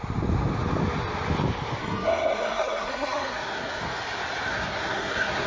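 PKP EP07 electric locomotive and its Intercity passenger coaches passing close at speed: a heavy rumble for about the first two seconds, then a steady rushing of the coaches rolling by with a faint high squeal. About two seconds in, a brief tone falling slightly in pitch sounds for just over a second.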